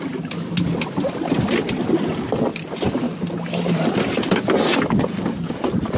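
Knocks and clatter aboard a small fishing boat at sea, with one sharp knock about four and a half seconds in and a brief rush of noise after it.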